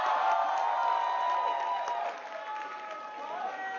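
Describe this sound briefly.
A cheerleading squad and crowd shouting and cheering, many voices at once.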